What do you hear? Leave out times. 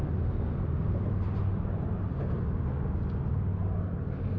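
Steady low rumble of road traffic on an elevated highway bridge.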